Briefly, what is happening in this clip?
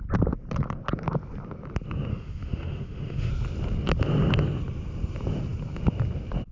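Seawater rushing and splashing against an action camera at the surface, with wind buffeting the microphone.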